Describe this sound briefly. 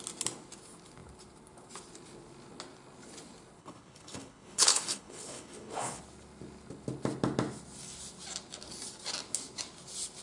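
Rolled tubes of office paper handled and rolled on a wooden tabletop: intermittent soft paper rustling and rubbing.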